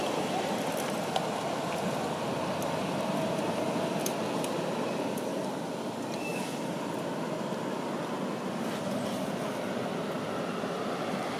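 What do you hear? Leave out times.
Steady outdoor background noise, an even hiss and rumble like distant traffic, with a few faint sharp clicks.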